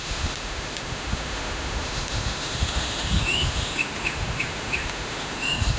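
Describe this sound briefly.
Woodland birds chirping over a steady background hiss, with rustling and scattered sharp clicks and snaps as tinder and small sticks are handled while a fire is lit.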